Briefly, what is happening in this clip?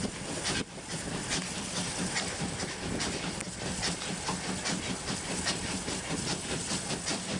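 Steam locomotive running with its exhaust chuffing in a steady rhythm.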